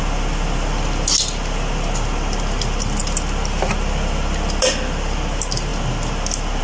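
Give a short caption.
A few sharp metal clicks and clinks from a valve spring compressor and valve springs on a GMC V8 cylinder head as the springs are fitted, two of them louder, over a steady low hum.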